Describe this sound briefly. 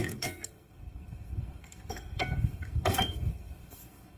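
Metal clinking and rattling as a just-removed brake caliper and hand tools are handled.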